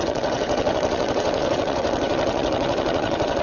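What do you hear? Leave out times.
Sewing machine running steadily at speed, free-motion stitching a thread outline with the fabric moved by hand.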